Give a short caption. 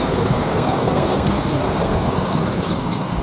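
Steady, high-pitched chirring of insects over a low, even background noise.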